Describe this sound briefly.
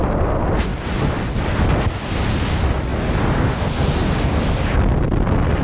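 Freefall airflow blasting across the camera's microphone.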